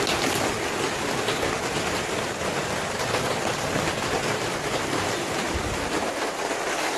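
Steady patter of rain on the plastic sheeting of a polytunnel, with a few light clicks near the start and again about three and a half seconds in.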